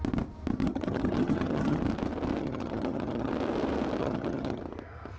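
Aerial fireworks bursting: a few separate sharp bangs, then a dense run of rapid crackling reports that lasts about four seconds and drops away near the end.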